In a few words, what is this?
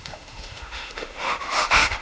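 dog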